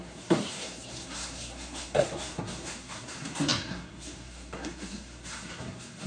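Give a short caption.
Water running from a kitchen tap into a sink as dishes are washed by hand, with a handful of sharp clinks of pots and dishes.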